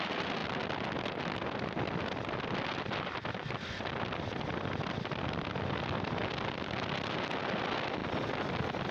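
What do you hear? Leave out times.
Wind rushing over the microphone of a moving motorcycle, with the engine and road noise running underneath; steady throughout.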